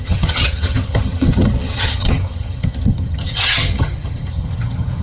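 Oracle cards being handled by hand: a few soft clicks and taps, a sharper tap a little past two seconds in, and a brief swish of a card sliding about three and a half seconds in.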